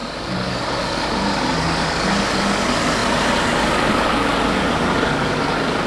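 Minivan engine running as the van pulls up and idles, over a steady rushing noise that swells during the first second and then holds.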